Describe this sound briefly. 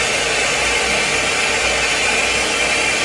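Plumber's gas torch burning with a steady hiss as its flame heats a copper pipe joint for soldering.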